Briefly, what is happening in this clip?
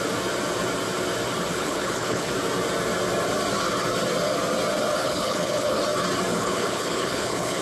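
RevAir vacuum blow dryer running: a steady rush of air with a motor whine.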